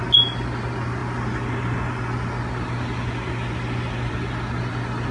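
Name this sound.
hum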